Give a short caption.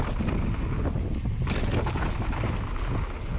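Wind buffeting the microphone of a mountain bike's action camera at riding speed, over the rumble and rattle of the bike rolling on a dirt trail.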